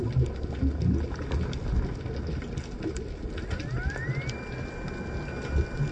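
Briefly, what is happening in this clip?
Underwater scuba-dive sound: a diver's regulator breathing, with a brief hiss a few times and a rumble of exhaled bubbles.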